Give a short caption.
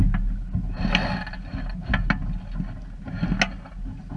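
Small sailing dinghy under way: wind buffets the camera microphone with a constant uneven rumble, while water slaps and splashes against the hull in hissing bursts, with a few sharp knocks.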